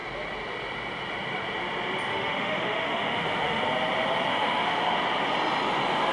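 Tsukuba Express TX-2000 series electric train pulling away and accelerating. The VVVF inverter traction motors whine in several tones that rise in pitch over the running noise, and the sound grows steadily louder as the cars come past.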